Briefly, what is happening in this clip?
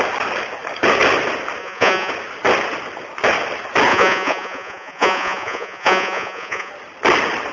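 A fireworks display with shells bursting in quick, uneven succession.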